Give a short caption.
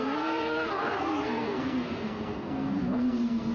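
Autocross buggies racing on a dirt track, their engines revved hard. The engine pitch climbs and drops again and again as the cars accelerate and lift off.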